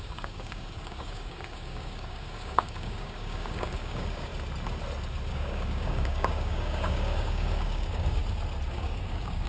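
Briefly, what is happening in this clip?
Small pickup truck driving on a dirt road, its engine and tyres growing steadily louder as it approaches, with a few sharp clicks.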